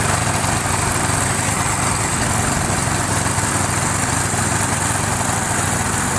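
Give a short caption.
Honda petrol engine of a small wooden river boat running steadily under way.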